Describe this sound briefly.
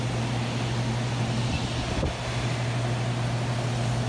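Steady low electrical hum of vending machines running.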